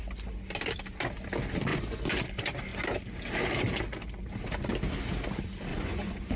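Scattered clicks, knocks and rustling as a car seatbelt is unbuckled and things are gathered from the back seat, over a steady low hum.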